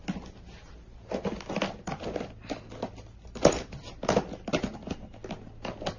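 Cosmetic sample packaging being handled, crinkling and rustling in irregular short bursts with light knocks, the sharpest click about three and a half seconds in.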